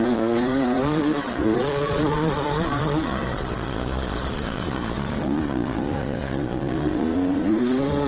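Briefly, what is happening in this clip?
2024 KTM 300 XC-W's single-cylinder two-stroke engine through an Akrapovic slip-on exhaust, revving up and down continuously as the dirt bike is ridden hard off-road.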